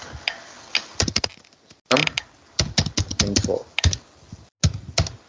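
Computer keyboard being typed on: irregular runs of quick key clicks with short pauses, as a command is entered.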